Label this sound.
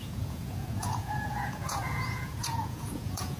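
clicks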